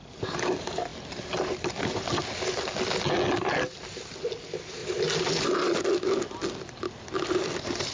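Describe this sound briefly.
Brush and leaves rustling and crunching close to the microphone as a ghillie-suited player crawls through dense undergrowth.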